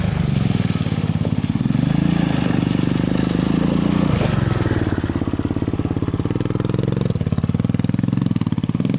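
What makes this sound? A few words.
quad engine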